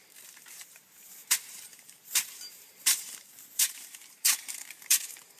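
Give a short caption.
Blade of a long-handled coa chopping into a harvested blue agave, cutting the spiky leaves off the heart.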